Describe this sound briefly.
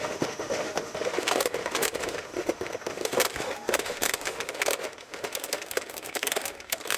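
Twin-shaft shredder's cutters crunching and cracking hard plastic toys.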